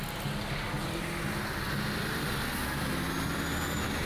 番社同安廟, Zhuangwei Township, Yilan County - In the square
In the square in front of the temple, Traffic sound, Firecrackers sound
Zhuangwei Township, Yilan County, Taiwan, 18 November 2016